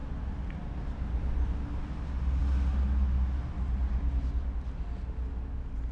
École supérieure d'art d'Aix-en-Provence - yard walk
walk in the yard of Aix-en-Provence artschool, following a bird with no success
(PCM D50, PrimoEM172)